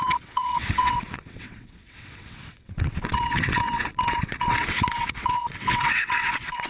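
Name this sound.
variometer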